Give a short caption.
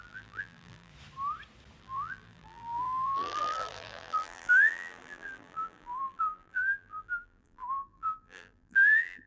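A person whistling a string of short upward-sliding notes.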